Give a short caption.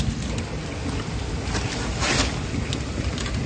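A sickle blade cutting and shaving bamboo sticks: a few short, sharp scraping strokes, about three, over a steady low rumble.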